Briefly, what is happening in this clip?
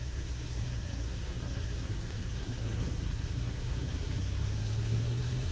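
BMW RT touring motorcycle's boxer twin engine running at steady low revs while riding. The engine note shifts a little as the throttle changes, over a steady rush of wind noise.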